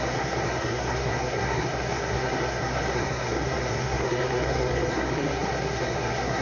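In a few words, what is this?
lathe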